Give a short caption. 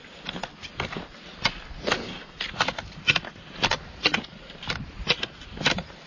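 Classic cross-country skis and poles on thin, crusty snow over a paved path.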